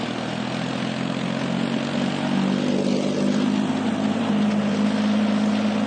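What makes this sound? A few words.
tractor engine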